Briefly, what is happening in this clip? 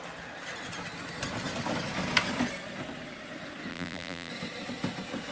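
Peg Perego Gaucho ride-on jeep driving under remote control: its original 12 V electric motors and gearboxes whine, rising and falling in pitch, while its hard plastic wheels rumble over paving stones.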